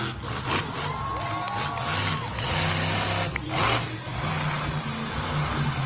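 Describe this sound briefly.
Monster truck engine revving and running hard as the truck drives the dirt track.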